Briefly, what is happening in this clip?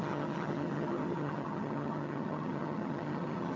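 Steady road noise of a car being driven, heard from inside the cabin: engine and tyres on the road, with a few brief swishes spread through it.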